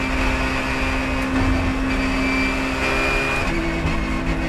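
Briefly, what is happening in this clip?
Porsche 997.1 GT3 Cup race car's flat-six engine heard from inside the cockpit under racing load. Its pitch steps up and down several times as it shifts gears and brakes for corners.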